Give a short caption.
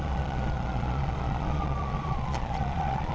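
Motorcycle engine running under way with heavy wind noise on the microphone.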